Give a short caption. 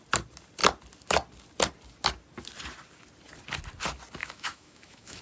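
Fingers squeezing, poking and stretching thick, fluffy slime, which gives off clusters of small crackles and tearing sounds, with a few short pauses between handlings.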